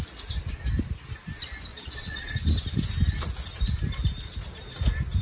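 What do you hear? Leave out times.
Outdoor ambience: a steady high insect drone with scattered bird chirps, broken several times by low rumbles that swell and fade.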